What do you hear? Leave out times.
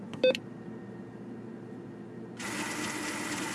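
ATM cash-dispensing sound.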